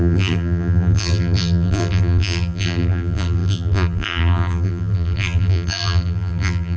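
Eating sounds: chewing and sharp mouth clicks, with a utensil clinking against a glass bowl, over a steady low hum.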